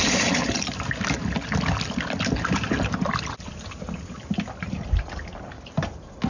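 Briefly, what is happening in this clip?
Tap water running into a plastic bowl in a stainless steel sink as cut yam pieces are washed and rubbed by hand.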